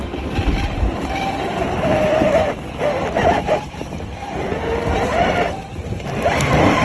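Electric motor and gearbox of an RC rock crawler whining, the pitch rising and falling with the throttle as the truck crawls over rocks.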